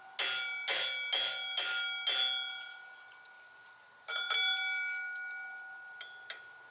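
A flywheel on a Honda K-series engine struck sharply with a metal tool, ringing like a bell after each hit. There are five quick strikes about two per second, then one more about halfway through that rings on for a couple of seconds, and two light clicks near the end.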